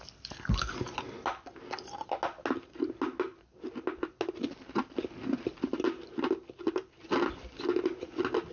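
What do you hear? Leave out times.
Close-up chewing of baked edible clay: dense, crackling crunches as the clay pieces are bitten and ground between the teeth.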